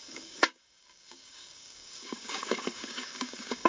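Light ticks and rustles of an egg being put into a cardboard Pringles can, with a steady high chirring of insects behind. A sharp click comes just over half a second in, and then the sound cuts out for a moment.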